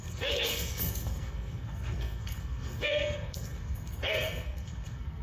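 Dog barking: three short single barks, spaced irregularly, about half a second in, past the middle and again a beat later.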